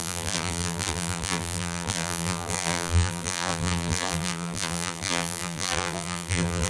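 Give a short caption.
Work noise in a concrete pipe factory.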